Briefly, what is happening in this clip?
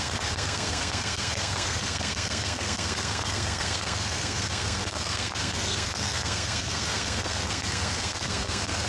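Steady hiss with many scattered small ticks.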